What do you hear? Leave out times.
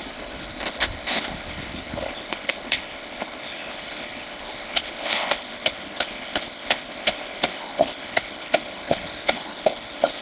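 Wooden pestle pounding in a wooden mortar.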